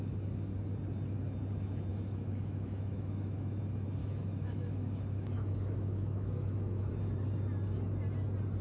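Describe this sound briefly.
Cabin drone of an ATR 72-600 turboprop in cruise: its six-bladed propellers give a steady, loud low hum under a constant rush of engine and air noise.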